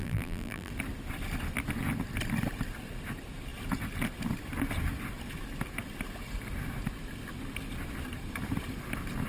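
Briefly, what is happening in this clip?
Kayak paddle strokes and water splashing and lapping along the hull, over a steady low rumble of wind on the microphone.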